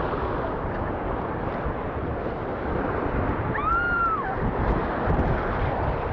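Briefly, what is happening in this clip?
Wind buffeting the microphone over waves washing and breaking on the rocks of a seawall, a steady loud rush.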